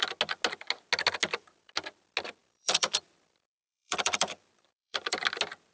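Computer keyboard typing: short runs of quick key clicks with brief pauses between them.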